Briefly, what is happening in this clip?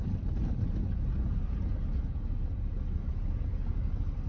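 Steady low rumble of engine and tyre noise inside the cabin of a moving car.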